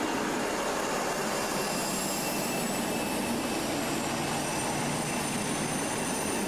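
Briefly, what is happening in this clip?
Class 47 diesel locomotive, its Sulzer twin-bank engine working under power, hauling its coaches out past the platform with steady rumbling wheel and rail noise.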